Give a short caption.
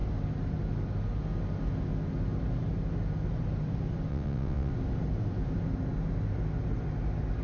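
Steady low drone of a fishing processor vessel's machinery, with a few faint steady tones above the low hum and no change in level.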